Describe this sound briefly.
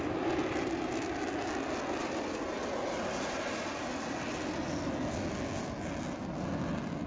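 Jet engine noise of a pair of U.S. Navy F-35C Lightning II fighters flying past, a loud, steady rushing sound.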